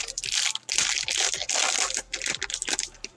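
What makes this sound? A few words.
card pack wrapper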